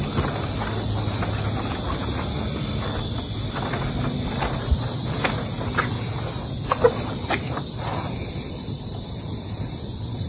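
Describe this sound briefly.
Steady, high-pitched chorus of insects.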